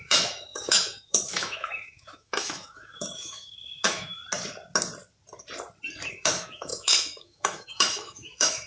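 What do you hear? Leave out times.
A spoon stirring a chopped raw vegetable salad in a stainless steel bowl: irregular soft clicks, scrapes and moist squelches of the spoon against the bowl and vegetables, a few strokes ringing briefly.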